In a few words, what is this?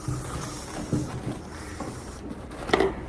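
aerosol spray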